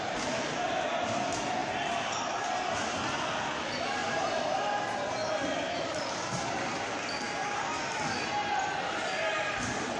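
Rubber dodgeballs bouncing and smacking off the gym floor, walls and players in quick, scattered impacts, over continuous shouting from players calling out to one another, all echoing in a large gym.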